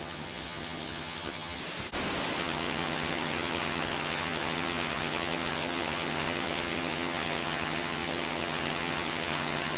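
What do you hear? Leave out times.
Tamasudare Falls, a single tall waterfall dropping about 63 m, pouring with a steady, even rushing hiss.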